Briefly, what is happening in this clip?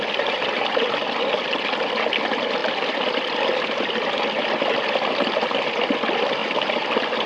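Shallow stream running over rocks, a steady, unbroken trickling and splashing of water.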